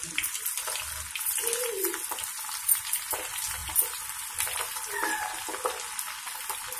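Batter-coated chicken pakoda pieces deep-frying in hot oil in a kadai: a steady sizzle with many small crackles as freshly dropped pieces bubble in the oil.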